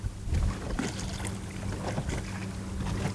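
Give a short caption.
Wind rumbling on the microphone and water slapping against a bass boat's hull, over a steady low hum, with a few short knocks.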